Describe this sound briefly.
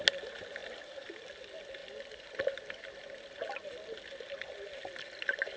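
Muffled underwater water noise with gurgling and scattered sharp clicks, picked up by a submerged camera, with faint muffled voices from above the surface.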